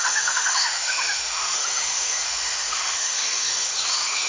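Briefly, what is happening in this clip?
Outdoor nature ambience: a steady high insect drone with scattered bird chirps.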